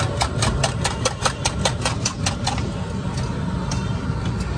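A metal spoon rapidly clinking against a steel tumbler as eggs are beaten, about five strikes a second, stopping a little under three seconds in, with a few stray clinks after. A steady low rumble runs underneath.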